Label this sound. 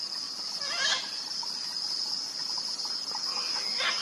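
macaw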